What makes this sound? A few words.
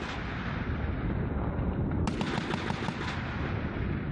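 helicopter cannon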